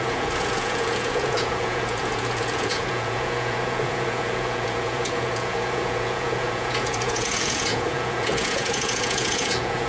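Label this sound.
sewing machine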